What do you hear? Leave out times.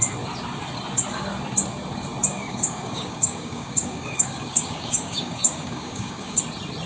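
Birds calling at sunrise.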